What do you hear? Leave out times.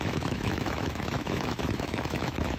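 Rain falling on a tent, heard from inside: a dense patter of drops hitting the fabric, growing heavier and lighter by turns.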